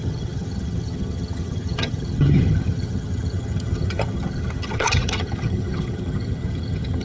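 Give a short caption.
Scattered sharp clicks and knocks of a screwdriver and hands working on parts inside a steel PC tower case while removing its expansion cards, over a steady low rumble.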